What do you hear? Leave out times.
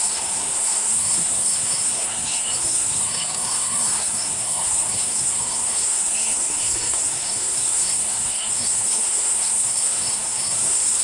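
Steady high-pitched chorus of insects.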